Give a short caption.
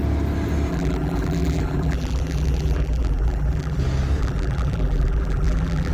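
Wood chipper running steadily as leafy branches are fed in and chipped.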